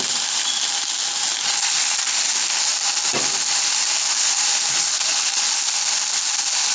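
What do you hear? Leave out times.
Chopped tomatoes and onions sizzling in hot oil in a stainless steel pot, stirred with a steel ladle that clinks and scrapes against the pot now and then.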